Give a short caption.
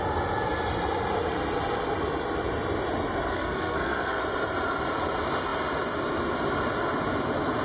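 Jet engines of an Airbus A330 airliner running as it rolls out after landing on a wet runway: a steady, loud rush with a faint whine that slowly shifts in pitch.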